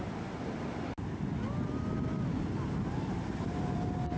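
Ocean surf breaking, with wind buffeting the microphone in a heavy, low rumble. After a sudden cut about half a second in, distant voices call out in several drawn-out hoots over the surf.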